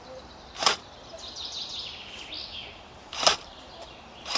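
Airsoft gun firing three single shots, each a sharp pop: one about a second in and two close together near the end. Between the first and second shots a bird chirps.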